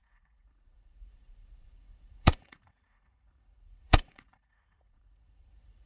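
Two 9mm shots from a KE Arms AR9 pistol, fired about a second and a half apart. Each shot is followed shortly by a fainter crack.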